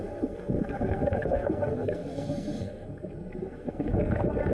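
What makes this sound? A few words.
scuba regulator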